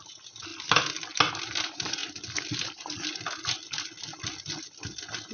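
Green beans sizzling in hot olive oil in a frying pan: a steady crackle with scattered pops, two of them louder about half a second in.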